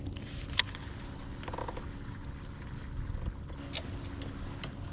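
Wind rumbling on the microphone over choppy water around a kayak, with a faint steady hum and a few short clicks.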